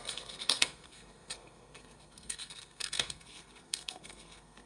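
Fingers prising open the cardboard box of a trading-card mini tin: a scatter of short, crisp clicks and rustles of card.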